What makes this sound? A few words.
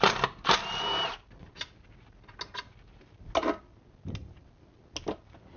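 cordless ratchet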